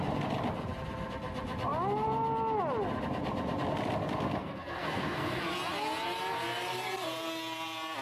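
Drag motorcycle doing a burnout, its engine blipped up and back down over the spinning rear tyre, then launching and accelerating hard with two quick upshifts near the end.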